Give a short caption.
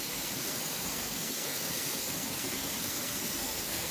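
Steady rushing noise of rice mill machinery running.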